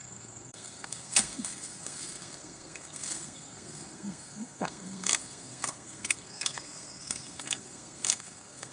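Machete striking and cutting thin green shrub stems: an irregular series of about a dozen sharp cracks, with leaves rustling, the loudest about a second in. Insects keep up a steady high buzz behind it.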